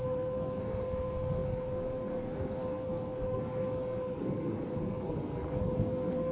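Wind howling in an electric transformer box: one steady, held howling tone with a fainter higher overtone, over a low, rough rumble of wind buffeting.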